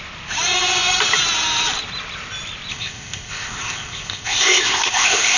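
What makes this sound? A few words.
RC excavator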